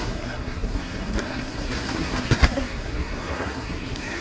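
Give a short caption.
Mountain bike rolling along a dirt singletrack: a steady noise of knobby tyres on packed dirt, with frequent short clicks and knocks from the bike as it rides over bumps.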